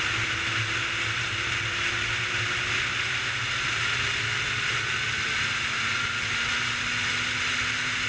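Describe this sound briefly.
Sport motorcycle engine running at steady cruising speed, its pitch drifting slowly up and down, under a steady rush of riding wind on the camera's microphone.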